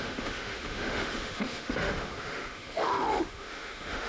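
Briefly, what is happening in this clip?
Mountain bike rattling and rumbling over a rough forest trail, with tyre and wind noise on the action camera.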